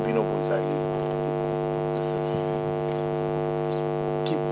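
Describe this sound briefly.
Steady electrical hum, a buzz made of many evenly spaced tones.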